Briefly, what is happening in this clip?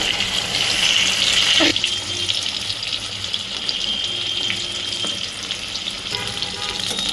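Spice-coated boiled potato pieces sizzling as they go into hot oil for deep frying.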